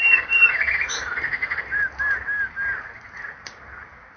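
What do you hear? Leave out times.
Birds singing.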